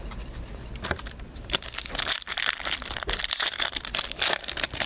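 Foil wrapper of a Topps Platinum football card pack crinkling and tearing as it is pulled open by hand, a dense crackle that starts about two seconds in, after a single soft click.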